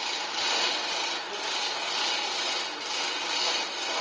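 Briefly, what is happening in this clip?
Tool work on wood.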